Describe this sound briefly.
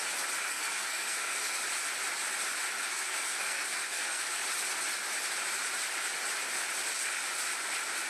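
Loud, steady rain falling, an even hiss that holds without a break.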